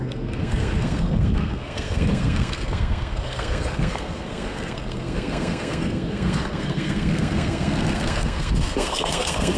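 Wind rushing on the microphone with small waves lapping against a rocky lakeshore, a steady noise throughout.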